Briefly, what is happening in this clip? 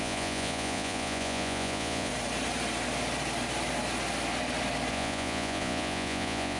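Large vertical band sawmill running steadily while a log on its carriage is sawn into lumber: a constant machine noise with a steady hum and a high hiss.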